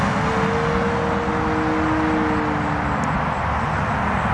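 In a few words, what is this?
model airplane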